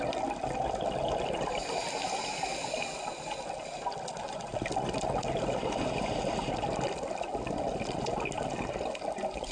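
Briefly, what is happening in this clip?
Scuba diver breathing through a regulator, heard through an underwater camera housing: a short hiss on each inhale.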